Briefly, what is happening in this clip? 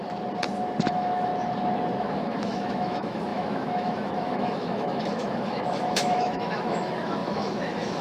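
Inside a Class 185 diesel multiple unit running at speed: a steady rumble from the underfloor diesel engine and running gear, with a held whine and scattered clicks from the track.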